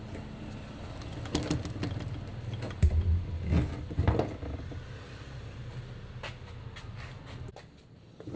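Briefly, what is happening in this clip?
Handling noise from fitting a dust-shroud hose onto a cordless angle grinder: plastic clicks, scrapes and knocks as it is handled and set down on a wooden workbench.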